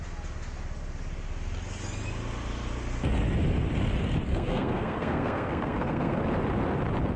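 Low, steady vehicle engine hum for about three seconds, then a sudden change to a louder, steady rush of wind on the microphone while moving along the road.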